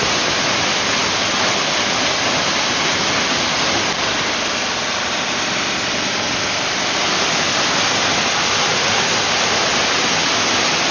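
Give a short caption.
Yeogung Falls, a mountain waterfall, pouring with a steady, loud rush of water. It is running high, which the hiker puts down to rain up to the day before.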